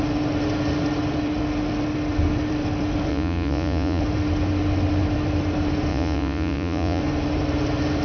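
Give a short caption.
Motor vehicle engine running.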